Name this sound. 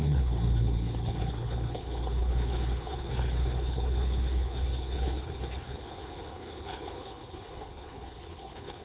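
mechanical drone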